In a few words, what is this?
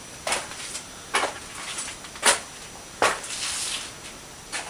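knocks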